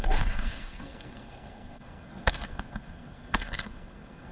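Light clicking in short bursts, about three times, from a baitcasting rod and reel being handled and worked while fishing a soft-plastic worm.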